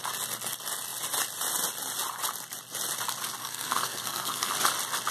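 A plastic packaging bag rustling as it is opened and handled, a dense run of small crackles.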